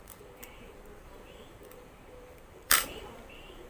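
Sony A6000 mirrorless camera's shutter firing once about two and a half seconds in, a short sharp click, with a brief high beep right at the end.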